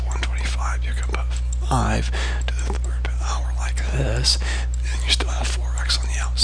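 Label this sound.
computer mouse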